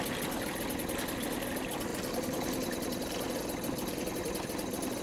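Mercury 2.5 two-stroke outboard running steadily in a test tub, its water churning. The motor is running with its fuel tank vent shut, so it is about to starve of fuel.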